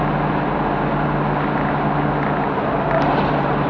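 Steady rushing road and wind noise inside a car cruising at highway speed, about 90 km/h, picked up by the dashcam's microphone.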